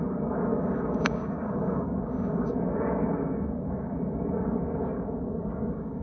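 Steady drone of an aircraft passing over, holding several tones at once. About a second in, a single sharp click of a golf club striking the ball on a short pitch shot.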